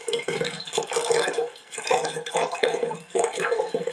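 Rhubarb syrup pouring through a funnel into a glass bottle: a continuous, uneven splashing of liquid as the bottle fills.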